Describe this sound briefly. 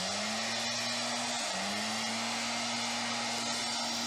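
Petrol backpack leaf blower running with a steady rush of air.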